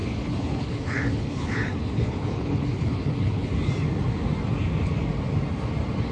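Train running through the station with a steady low rumble. Two short high calls stand out over it about half a second in.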